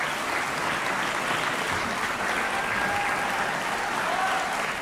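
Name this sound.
applause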